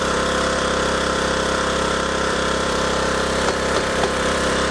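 Small portable gasoline generator engine running steadily under a 500-watt halogen light load, an even, unchanging hum.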